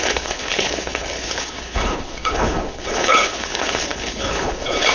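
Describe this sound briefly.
Hands crushing and squeezing crumbly reformed gym chalk in a bowl: irregular crunching and crumbling of chalk chunks and powder, with a few dull thuds and short squeaks of compressed chalk powder now and then.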